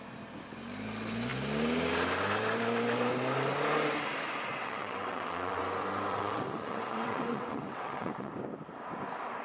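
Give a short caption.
Chevrolet Captiva engine through a custom stainless-steel sport exhaust, idling with a few short throttle blips.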